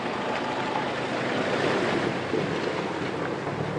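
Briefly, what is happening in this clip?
Ford pickup truck driving through a shallow rocky river: a steady rush and splash of water with the engine's low hum underneath.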